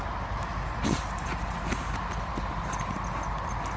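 A small dog digging in dry soil with its front paws: rapid scratching and scrabbling, with one louder brief burst about a second in.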